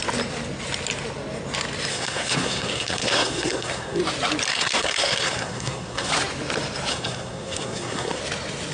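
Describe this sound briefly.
Clicks and light metallic rattling from the aluminium pole frame of a compact folding camp chair as it is taken apart and folded.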